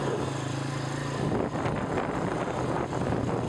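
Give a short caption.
ATV engine running under way, its note rising and falling with the throttle.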